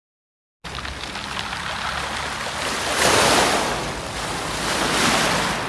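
Small waves breaking and washing up over a pebble beach, a steady surf hiss that begins abruptly about half a second in and swells twice as waves come in.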